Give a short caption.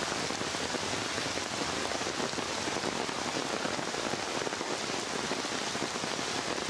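Heavy rain pouring down steadily onto trees and floodwater, a dense, even hiss that does not let up.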